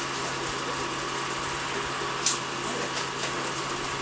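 Steady mechanical hum with one faint high click about halfway through.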